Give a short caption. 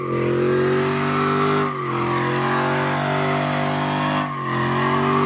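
Pickup truck doing a burnout and donuts: the engine is held at high revs, its pitch dipping and climbing back again and again as the spinning rear tires squeal and hiss.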